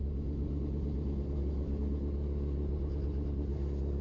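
Suzuki Hayabusa Gen2's inline-four engine running under way at low road speed, a steady engine note.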